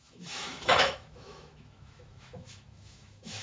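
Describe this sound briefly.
Barbell with iron weight plates clanking.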